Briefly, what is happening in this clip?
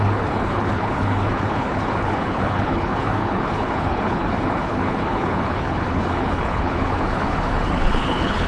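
City street traffic.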